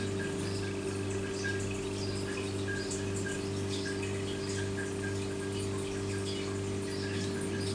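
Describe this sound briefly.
A low steady hum, with faint scattered soft ticks of wet acrylic paint dripping off the edges of the tilted canvas.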